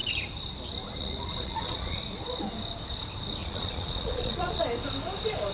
金龍山日出平台, 魚池鄉 - birds and Insect sounds
birds and Insect sounds
Zoom H2n MS+XY